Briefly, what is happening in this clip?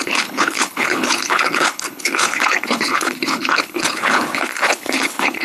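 Crunchy food bitten and chewed close to the microphone: a dense run of sharp, crisp crunches.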